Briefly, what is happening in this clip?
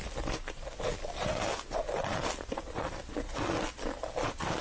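Close-miked crunching and chewing of matcha-powdered shaved ice, a dense, continuous run of crisp crackling crunches.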